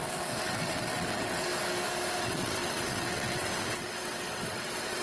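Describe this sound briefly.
A set of electric locomotives running slowly along the track, a steady whirring hum with a held tone.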